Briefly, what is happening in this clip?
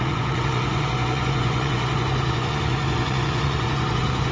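Small dump truck's diesel engine running steadily at raised revs while the hydraulic hoist tips the loaded bed and the soil slides out.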